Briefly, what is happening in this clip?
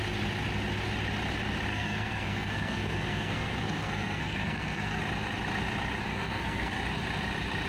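Several Swaraj diesel tractor engines running steadily as they pull a sand-laden trailer out of mud.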